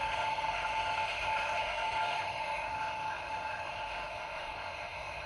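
Refrigeration compressor machinery running steadily with a constant whining hum, easing off near the end.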